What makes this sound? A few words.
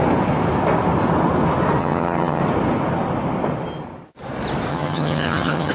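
city ambience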